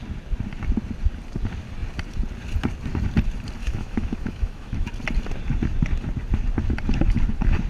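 Mountain bike rattling down a rough dirt singletrack: tyres on the dirt, with frequent irregular knocks and clatters from the bike over bumps and a steady low rumble beneath.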